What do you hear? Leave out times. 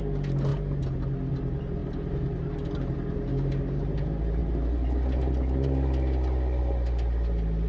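Vehicle engine running steadily at low speed over a rocky, holed track, heard close to the rear bumper with heavy low rumble.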